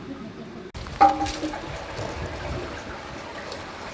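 A sharp metallic clang from a metal stew pot about a second in, ringing briefly. It is followed by wet squelching and sloshing as a whole raw duck is pressed and turned in its sauce marinade in the pot.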